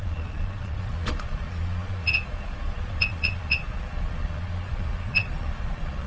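The Sunshine P-1505TD bench power supply's 1A/5A selector switch snaps over with one sharp click, then its voltage knob is turned in steps, giving a few short, high, pitched ticks at uneven intervals. A steady low hum runs underneath.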